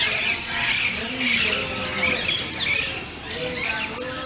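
A busy chorus of small birds chirping, many short overlapping calls.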